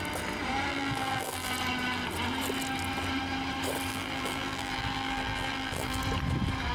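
Radio-controlled speedboat's motor running as the boat speeds across the water, a steady whine with small shifts in pitch as it turns. Low wind rumble builds near the end.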